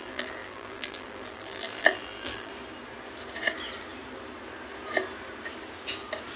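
Kitchen knife cutting a slab of green chilli paste on a wooden chopping board: several sharp knocks of the blade on the wood at irregular intervals, the loudest about one and a half seconds in, with soft handling of the pieces between them.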